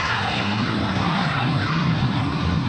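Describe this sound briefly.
F-16 fighter jet's engine running on afterburner as it rolls down the runway and lifts off: a loud, steady roar.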